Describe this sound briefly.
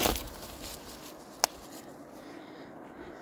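A few scattered footsteps and knocks on rocky, gravelly ground.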